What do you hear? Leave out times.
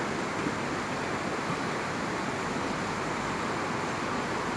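Steady rushing of a shallow river over rocks, mixed with the running of a Cat 320D long-reach excavator's diesel engine.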